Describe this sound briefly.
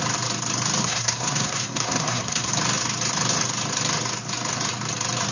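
Atlas horizontal milling machine running in back gear at about 101 RPM, its 2.5-inch cutter taking a light 0.025-inch pass through 303 stainless steel: a steady gear hum with a fast, even patter of the cutter teeth through the metal. The cut sounds good, a sign the machine handles stainless at this depth.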